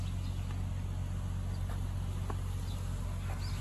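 Steady low engine hum, with a few light clicks.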